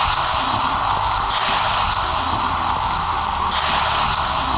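Beef shoulder-loin steak sizzling on a cast-iron grill over wood embers: a steady hiss that starts suddenly just after the beginning, with a few faint pops.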